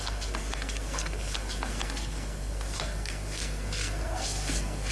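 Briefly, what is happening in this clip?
Playing cards being handled and laid down on a table: a string of short, sharp, irregular clicks and slaps over a steady low hum.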